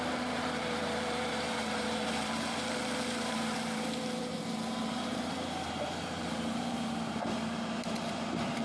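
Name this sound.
excavator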